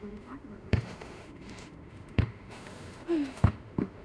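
Three sharp slaps on concrete, about a second and a half apart, as hands strike the driveway to push a rider lying prone on a Ripstik caster board. A short vocal sound comes just before the third slap.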